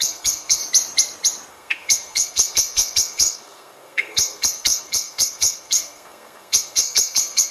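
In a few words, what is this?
blackbird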